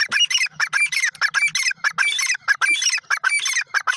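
Grey francolin calling: a loud, fast run of short repeated notes, about six a second, without a break.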